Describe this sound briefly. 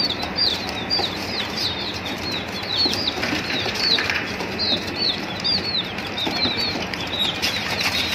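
Chicks peeping.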